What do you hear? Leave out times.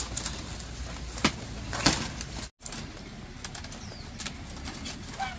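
Thin bamboo strips rustling and clicking as they are threaded and pulled through a hand-woven basket, with a few sharper snaps.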